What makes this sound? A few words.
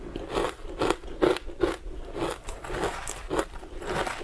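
ice chewing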